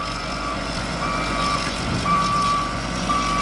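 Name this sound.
backup alarm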